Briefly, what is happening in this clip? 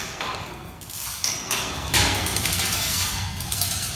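Overhead chain hoist lifting an aluminum boat hull, its chain rattling and clicking through the hoist.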